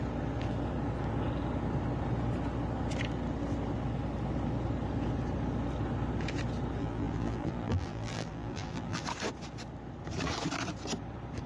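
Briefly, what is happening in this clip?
Heavy machine's diesel engine running steadily at constant speed.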